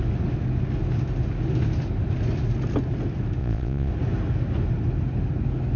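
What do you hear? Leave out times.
City bus running along the road, heard from on board: a steady low engine and road rumble with a few faint rattles.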